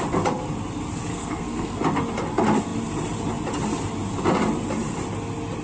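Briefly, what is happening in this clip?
SANY SY140C tracked excavator's diesel engine running steadily, with bouts of splashing water as its bucket and tracks churn the river and a few short louder knocks.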